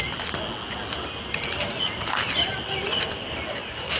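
Short bird chirps, scattered over a steady high-pitched drone, with footsteps on paving and one sharp click a little past two seconds in.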